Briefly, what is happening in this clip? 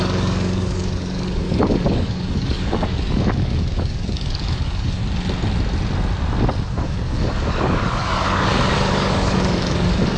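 Hayter Pro 41 petrol lawn mower engine running at a steady speed while cutting grass, a constant hum with a whirring, rushing noise over it.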